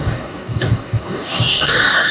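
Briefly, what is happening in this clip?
A few faint, sharp clicks from computer controls at a desk.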